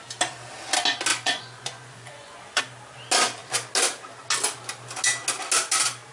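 Steel pot-lifter tongs clicking and clinking against a steel steaming vessel as it is gripped and handled, an irregular string of sharp metal clicks, the loudest about three seconds in, over a low steady hum.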